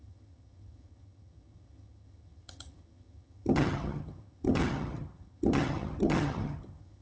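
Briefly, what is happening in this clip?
Cinematic tom drum hits from a Backbone drum-resynthesizer patch, played in quick runs with short pauses between, each hit a deep thump with a short decay. The tom layers are auditioned one by one with the Resynth section switched off.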